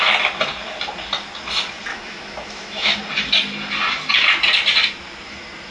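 Light scraping and clinking of kitchen utensils and paper from a cake-roll recipe video, heard through a television's speaker over a steady hiss. It comes in short scratchy bursts, the longest from about four to five seconds in.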